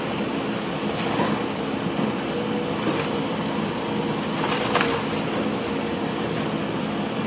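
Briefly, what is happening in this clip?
A demolition excavator's diesel engine running steadily, with a few scattered crunches and knocks from the work.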